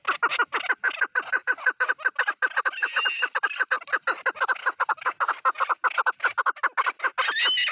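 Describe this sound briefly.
Chukar partridge calling.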